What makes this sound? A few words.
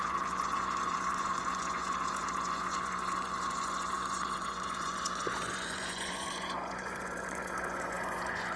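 sponge filter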